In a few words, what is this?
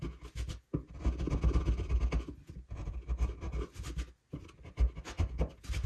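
chisel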